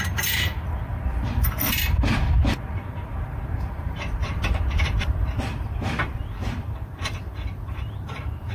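Metal clinks and knocks of nuts, washers and bolts being handled and fitted by hand on a steel trailer-step mounting plate. There is a cluster of sharper knocks in the first three seconds, then lighter, sparser ticks.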